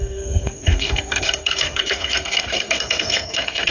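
Irregular small hard clicks and taps, several a second and growing busier after the first second, over a steady high-pitched tone.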